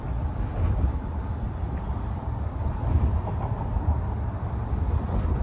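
Road rumble and wind buffeting the microphone while riding in the open back of a moving vehicle at road speed: a steady noise with a heavy low rumble.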